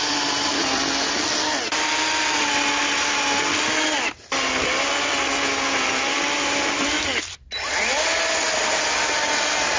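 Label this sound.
power tool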